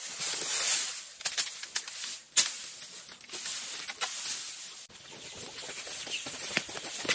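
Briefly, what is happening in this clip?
Bamboo leaves and undergrowth rustling as a person pushes through and handles bamboo.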